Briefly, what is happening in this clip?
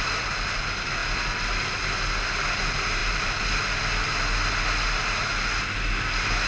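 Motorcycle engine running steadily at cruising speed, heard under heavy wind noise rushing over the handlebar-mounted microphone.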